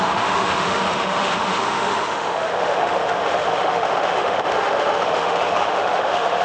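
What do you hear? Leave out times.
Large diesel tractor engine running steadily.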